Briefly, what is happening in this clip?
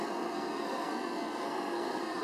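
A small engine running steadily at one even pitch, with no change in speed.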